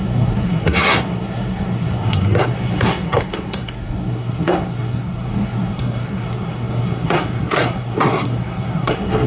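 Wooden game pieces clacking as they are picked up and set down on a wooden board: about a dozen sharp knocks at irregular intervals, over a steady low hum.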